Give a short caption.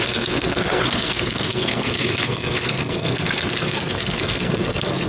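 Dried redsal fish frying in hot oil in a pan: a steady sizzle with a few sharp clicks.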